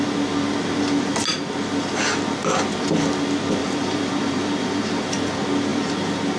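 A spoon clinking and knocking against a mixing bowl as flour and oil are stirred into a yeast dough: one sharp clink about one and a half seconds in, then a few softer knocks, over a steady low hum.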